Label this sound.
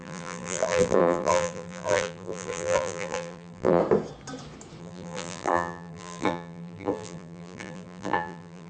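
mixing bowl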